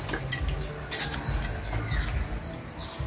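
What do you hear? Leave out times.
Spoon and fork clicking and tapping against a plate during eating, in scattered short knocks.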